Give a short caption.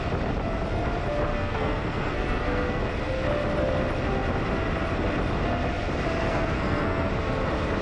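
Riding on a motorcycle: steady wind rush and rumble on the microphone over the engine and road noise.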